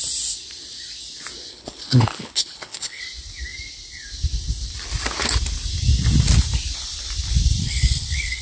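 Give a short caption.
Outdoor ambience with a steady high hiss and a songbird giving short chirping calls a few times.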